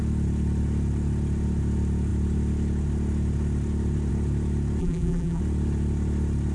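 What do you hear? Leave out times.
Honda motorcycle engine running steadily, its exhaust led through a makeshift external silencer of flexible aluminium duct fitted over the muffler outlet to tame a very loud exhaust.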